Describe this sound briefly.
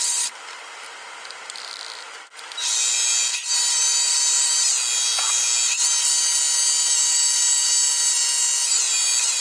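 Mini lathe cutting an aluminium disc with a carbide tool: four long cutting passes, each a loud, high-pitched squeal that wavers in pitch, with quieter gaps between them. A steady faint motor whine runs underneath.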